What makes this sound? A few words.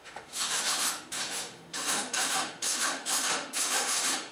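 wire brush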